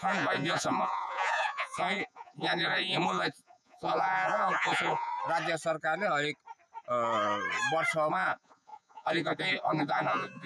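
Domestic chickens clucking, with a rooster crowing, under a man's speech.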